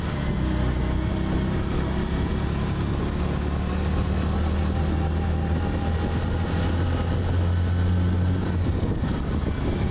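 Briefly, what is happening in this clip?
Engine of a small open-sided passenger vehicle, heard from on board while it drives along a road: a steady low drone with road noise.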